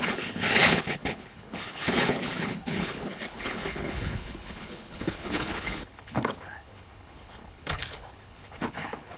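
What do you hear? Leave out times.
Snow shovel scraping and scooping snow in irregular strokes, with sharp scrapes and knocks.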